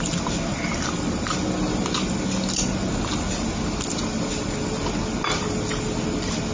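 Eating rice by hand from a plate: fingers tapping and scraping on the plate and soft chewing, with two sharper clicks about two and a half and five seconds in, over a steady low background hum.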